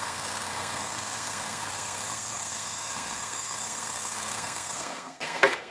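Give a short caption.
Rikon 1x30 belt grinder running steadily while a steel plane iron is ground on its belt, throwing sparks.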